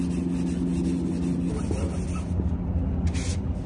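Hand-sanding a primed car body panel with a sanding sponge: steady scratchy rubbing strokes. A steady low hum underneath stops a little under halfway through.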